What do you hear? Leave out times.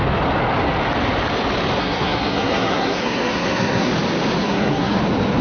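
A large formation of military jets flying overhead, a loud steady roar whose pitch drops as it passes.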